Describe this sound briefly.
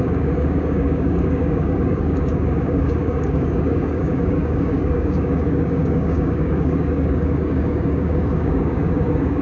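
Steady cabin drone of an Airbus A321 in cruise: engine and airflow noise heard inside the cabin, a low, unchanging rush with a faint hum in it.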